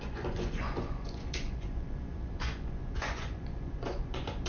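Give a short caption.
Light, irregular clicks and taps of a precision screwdriver and small screws working on a motherboard's metal M.2 heatsink cover, about a dozen scattered ticks.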